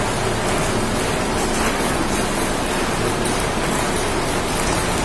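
A steady, even hiss of noise with no distinct events.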